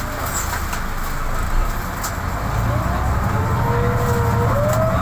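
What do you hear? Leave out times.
MAN NL263 city bus running under way, heard from the driver's position.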